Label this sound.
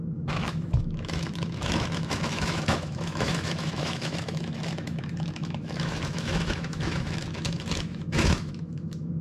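plastic bag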